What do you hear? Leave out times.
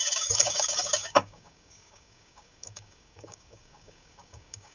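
Wire whisk beating thick lemon curd in a stainless steel saucepan, the wires scraping quickly and steadily against the pan as butter is whisked in to melt.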